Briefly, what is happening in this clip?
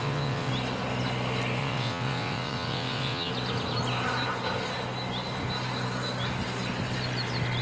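Rebuilt Bulleid Battle of Britain class Pacific steam locomotive working under steam, a steady low sound of the engine and its exhaust, with birds chirping throughout.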